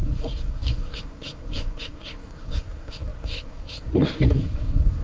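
Hand vegetable peeler scraping down a raw carrot in quick, even strokes, about three or four a second. Near the end a single knock with a short ring.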